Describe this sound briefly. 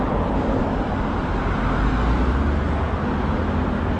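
Road traffic going by on a city street: cars and motorbikes passing with a steady rumble of tyres and engines.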